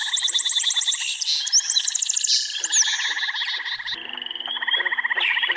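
Chorus of rapid pulsed trilling calls, with quick high chirps over it. The trills thin out about three and a half seconds in, when a low steady hum comes in, then pick up again near the end.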